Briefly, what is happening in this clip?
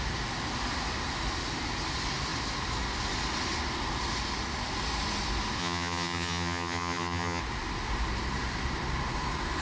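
Steady city road traffic: a continuous low rumble of passing vehicles, with no single vehicle standing out.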